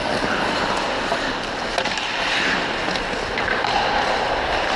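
Ice hockey skates scraping and gliding on rink ice, with a sharp clack about two seconds in and another near four seconds.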